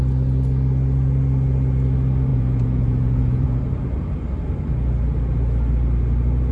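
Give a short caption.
Car engine hum and road rumble heard from inside a car climbing a mountain highway.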